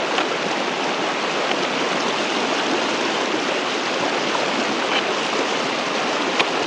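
Fast, cold river water rushing steadily over rocks at a wading crossing, with a light knock near the end.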